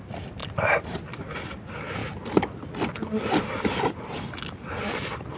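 A person chewing and slurping noodles close to the microphone, in irregular short, faint bursts.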